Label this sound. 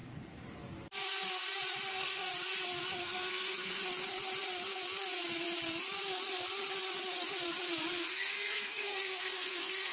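power tool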